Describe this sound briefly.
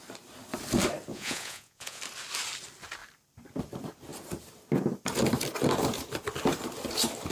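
Cardboard laptop box and its packing being handled and opened: irregular rustling, crinkling and tearing with sharp clicks and knocks, coming in spells with short pauses.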